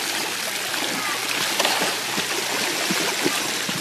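Splash pad water spraying and running across wet concrete: a steady rushing hiss.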